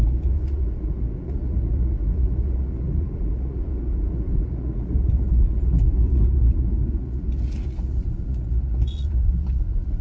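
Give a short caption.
Car driving at low speed, a steady low rumble of engine and road noise heard from inside the cabin.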